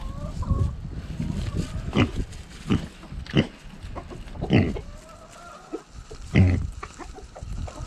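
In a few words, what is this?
pig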